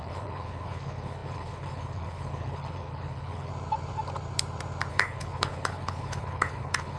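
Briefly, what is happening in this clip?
Wood-Mizer LT15 portable band sawmill running, its engine humming steadily throughout.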